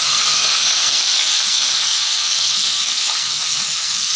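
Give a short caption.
Fish sizzling as it fries in hot oil in a wok, a steady hiss.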